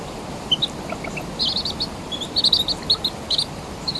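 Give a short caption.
Birds calling at a pond: many short high chirps throughout.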